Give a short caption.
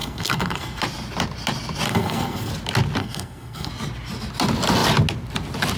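A utility knife cutting through a vinyl siding outside corner piece: irregular sharp clicks and ticks from the blade and the stiff vinyl, with a few longer scraping cut strokes.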